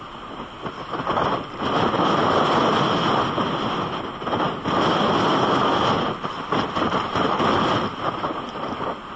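Strong wind gusting against the nest-cam microphone in pouring rain, rising in surges from about half a second in and easing off near the end.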